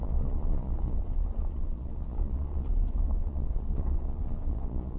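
Car driving slowly over a rough, bumpy dirt track, heard from inside the cabin: a steady low rumble of tyres and suspension with a few small knocks.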